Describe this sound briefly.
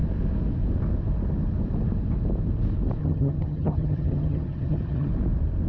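Wind buffeting the microphone: a steady low rumble throughout, with a few faint knocks scattered through it.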